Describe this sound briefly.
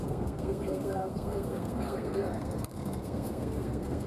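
Steady low rumble of road and engine noise inside the cab of a 40-foot Monaco diesel motor home cruising on the highway.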